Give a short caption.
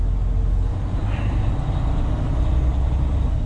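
Semi truck's diesel engine heard from inside the cab while driving: a steady low drone whose pitch shifts a few times as the truck pulls away and changes speed.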